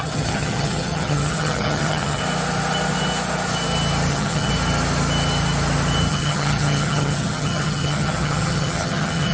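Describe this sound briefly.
Wood-Mizer LT40 sawmill's air-cooled engine running steadily.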